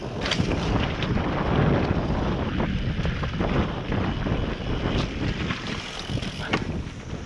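Wind buffeting the camera microphone over the rumble of a Specialized Enduro S-Works mountain bike's tyres on a dirt trail, with a few sharp clacks of the bike rattling over bumps.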